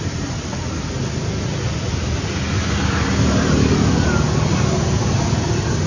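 Steady low rumble and hiss of outdoor background noise, a little louder from about two and a half seconds in.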